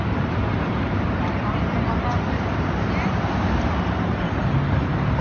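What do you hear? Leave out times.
Steady city street noise.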